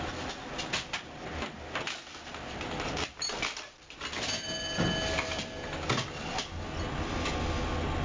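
Light-rail tram standing at a signal, its onboard equipment running with a steady hum and scattered clicks and knocks. A brief steady tone sounds about four and a half seconds in, and the low hum grows louder near the end.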